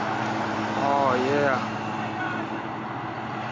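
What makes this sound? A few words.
bicycles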